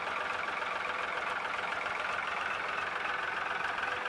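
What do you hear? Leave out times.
Ford 4560 tractor's three-cylinder diesel engine idling steadily, just after being started.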